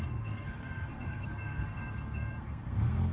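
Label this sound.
crossing bell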